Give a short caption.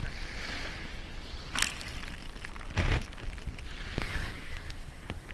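Small surf waves washing up and draining back over a shelly sand beach close to the microphone.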